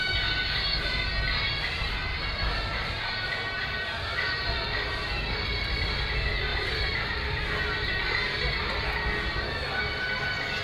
Yi 2nd Rd., 基隆市 - Variety show
Festivals, Walking on the road, Variety show, Keelung Mid.Summer Ghost Festival
Keelung City, Taiwan, 16 August 2016, 20:20